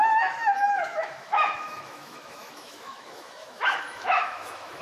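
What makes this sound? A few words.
dog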